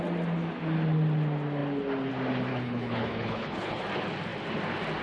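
Airbus A400M's four Europrop TP400 turboprops with eight-bladed propellers, a loud propeller drone as the transport banks overhead. The propeller tone falls in pitch between about one and four seconds in.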